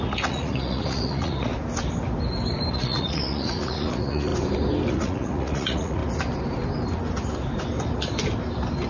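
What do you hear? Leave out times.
Outdoor ambience: a steady low background rumble with faint bird chirps now and then, and a few light clicks and taps scattered through.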